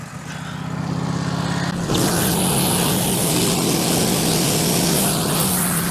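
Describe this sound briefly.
Wood-Mizer LT15 Go portable band sawmill with its engine running and the band blade sawing lengthwise through a pine cant.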